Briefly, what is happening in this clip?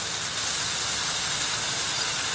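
Garden sprinklers spraying water that falls like rain: a steady hiss and patter.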